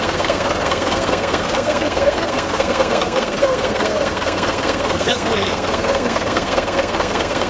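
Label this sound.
tractor engine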